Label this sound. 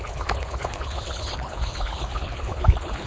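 fishing lure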